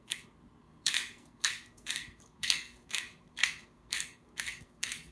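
Hand-held black pepper grinder being twisted, grinding peppercorns with a short gritty crunch about twice a second, starting about a second in.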